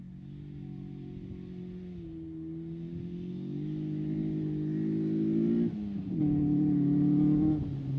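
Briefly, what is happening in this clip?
Opel Corsa rally car's engine approaching at speed on gravel, growing louder.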